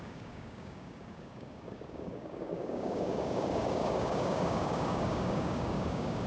Waves, Rolling stones
Zoom H2n MS+XY
Daren Township, Taitung County, Taiwan, 23 April 2018, 14:43